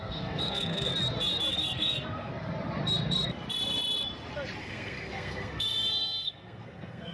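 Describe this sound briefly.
Busy street noise with crowd chatter, and vehicle horns sounding in several short high toots spread through it.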